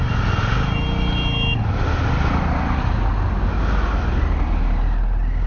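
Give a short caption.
Riding a motorcycle in city traffic: steady engine and road rumble.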